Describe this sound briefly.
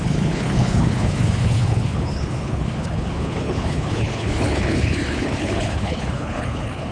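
Street traffic: motorbikes and cars running past at close range, their engine noise swelling and fading several times over a steady low rumble.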